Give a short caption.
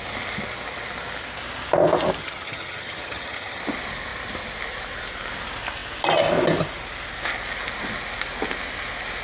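A sauté pan of shiitake mushrooms, red onion, sliced potatoes and green beans sizzling steadily on the stove. A few sharp clinks against the pan cut in.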